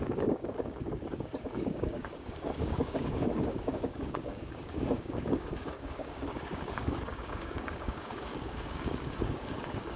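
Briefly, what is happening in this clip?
Wind buffeting the microphone over the low rumble of a car driving slowly on a gravel road.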